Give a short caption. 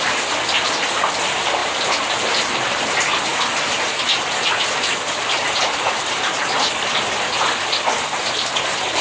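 Steady rain falling onto puddles and waterlogged ground, with many individual drops ticking close by.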